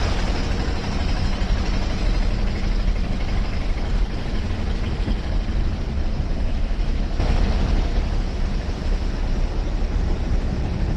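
Road traffic in floodwater: a steady, low engine rumble with an even hiss of tyres moving through standing water. The hiss brightens about seven and a half seconds in.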